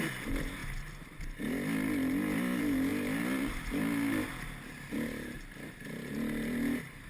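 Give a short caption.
Enduro motorcycle engine heard from the rider's helmet, revving up hard in repeated throttle bursts and dropping back between them, about eight surges in all.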